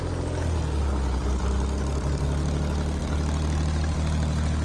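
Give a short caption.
Centurion ARV's Rolls-Royce Meteor V12 petrol engine running rough, its revs rising and falling several times. It sounds awful and runs like a V6: only one carburettor is feeding the whole engine, so it is down to about half its power.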